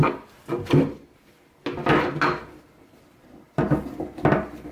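Plastic snap-frame side clamps being pried off the frame tubes and set down on a table: a handful of separate plastic knocks and scrapes, with fabric rustling.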